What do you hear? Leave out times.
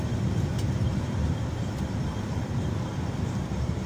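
Scania K340EB coach's rear-mounted nine-litre five-cylinder diesel and road noise, heard from inside the Irizar Century passenger cabin while under way.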